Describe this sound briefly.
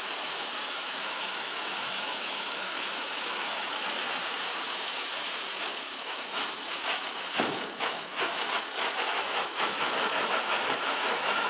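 Bengalo Fatalo No.1 red Bengal flare burning with a steady hiss.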